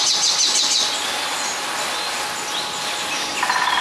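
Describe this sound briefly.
Several songbirds singing in short phrases.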